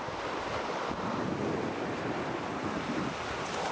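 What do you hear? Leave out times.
Lake waves washing onto the shore.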